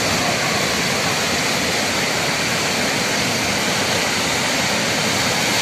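Parvati River running in whitewater rapids over boulders: a steady, unbroken rush of water.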